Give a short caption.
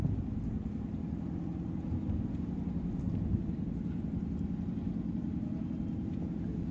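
Steady rain falling on a flooded paved surface, heard as an even, low-pitched rush.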